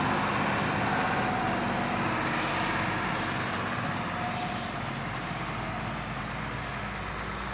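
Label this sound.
truck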